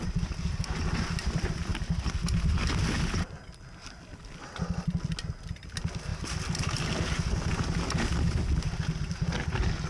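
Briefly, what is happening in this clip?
Mountain bike ridden fast down a dirt trail: wind buffeting the microphone over a steady low rumble of tyres on dirt and leaves, with the bike rattling and clattering over bumps and roots.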